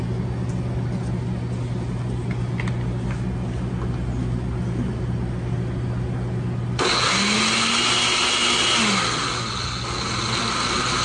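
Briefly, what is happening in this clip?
Glass countertop blender puréeing tomato, onion and green pepper with water and spices.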